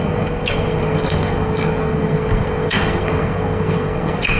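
Eating sounds: chewing, with a few soft lip smacks at irregular intervals, the loudest about two and a half and four seconds in, over a faint steady hum.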